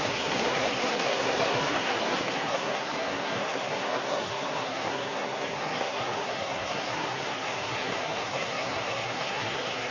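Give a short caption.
Shallow river rushing over and between smooth boulders and rock ledges in a steady wash of water.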